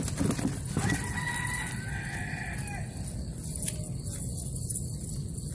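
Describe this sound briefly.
Roosters crowing again and again in the background.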